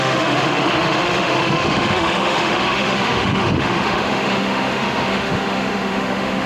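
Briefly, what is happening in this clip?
Helicopter flying away with an underslung load, its rotor and engine drone steady in pitch and fading gradually as it recedes.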